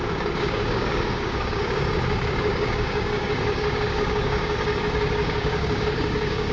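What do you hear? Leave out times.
Tow truck engine running steadily as the truck slowly pulls away towing a car on its wheel-lift.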